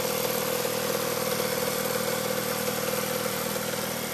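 KTM 85 single-cylinder two-stroke engine idling steadily on a custom quad, heard close to its silencer. It holds an even pitch throughout without revving.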